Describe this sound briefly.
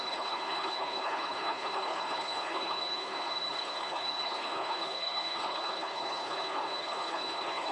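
Boeing 747's four jet engines at taxi power: a steady rushing hum with a thin high whine held on one pitch.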